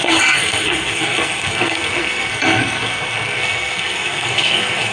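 Steel spoon knocking and scraping against a metal pot as a masala paste is stirred, several sharp clicks in the first second and one more about halfway, over a steady faint sizzle of the masala frying in oil.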